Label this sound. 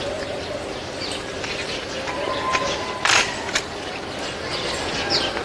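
ambience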